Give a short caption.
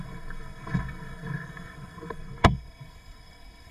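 Canoe paddle strokes through muddy, shallow water, with small splashes and knocks.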